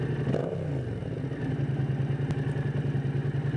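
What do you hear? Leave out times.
Yamaha MT-07 parallel-twin engine with an aftermarket MIVV GP carbon exhaust, heard while riding. It is pulling under throttle, its pitch rising and easing off.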